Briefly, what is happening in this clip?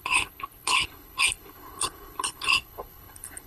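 A metal spoon scraping and clinking against a glass bowl, mixed with chewing, in a string of short irregular clicks and scrapes.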